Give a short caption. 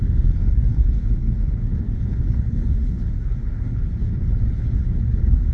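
Steady rumble of a pickup truck driving a dirt road, heard from inside the cab: tyres on the packed dirt and the engine running.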